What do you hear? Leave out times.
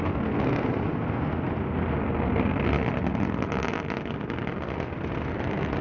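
Long March 8 rocket's kerosene-fuelled first-stage engines and two side boosters heard during ascent: a steady low rumble with a crackling edge.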